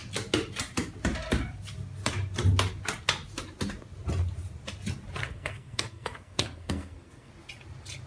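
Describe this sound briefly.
Footsteps going down a flight of stairs.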